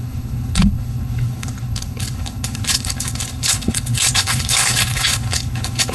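Trading cards and a clear plastic card holder being handled: a soft knock about a second in, then a run of plastic crinkles and clicks from about three seconds in, loudest just past four seconds.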